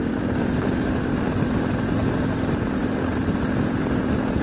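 Motorcycle engine running steadily at cruising speed, a constant drone with one steady tone and road noise beneath it.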